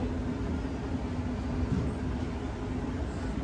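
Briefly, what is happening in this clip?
Steady low rumble and hum of running machinery, with a few faint soft knocks.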